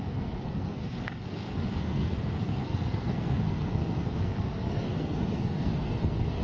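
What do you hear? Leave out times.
Ocean surf breaking and washing onto a sandy beach, a steady rushing noise, with wind buffeting the microphone and adding a low rumble.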